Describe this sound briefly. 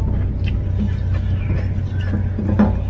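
Close-up eating sounds.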